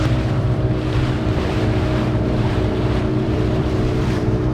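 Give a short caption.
Motorboat engine running steadily under way, a constant hum with wind on the microphone.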